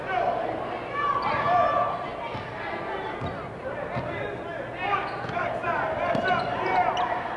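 A basketball being dribbled on a hardwood gym floor during play, with voices calling out in the gym around it.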